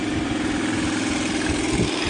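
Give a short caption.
Touring motorcycle riding at road speed.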